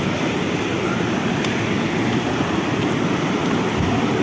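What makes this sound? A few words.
stream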